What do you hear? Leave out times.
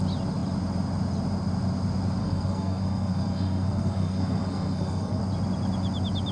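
A fishing boat's engine running low and steady.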